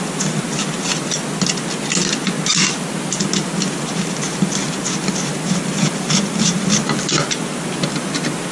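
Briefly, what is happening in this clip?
Scattered clicks, taps and knocks of small metal parts handled on a workbench: a welded steel bracket, a small electric motor and its mounting screws picked up, set down and fitted together.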